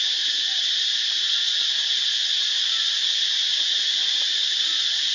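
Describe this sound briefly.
Steady insect chorus: an unbroken, high-pitched buzzing that holds the same level.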